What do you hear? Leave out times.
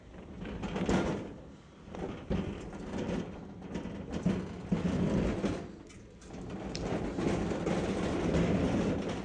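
A sheet-metal GrillMaster gas grill being closed, shifted and loaded: repeated clanks, rattles and knocks of its loose metal lid, shelves and body.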